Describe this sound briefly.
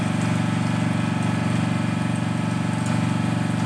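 Small engine running steadily at a constant speed, with a few faint clicks and crackles over it.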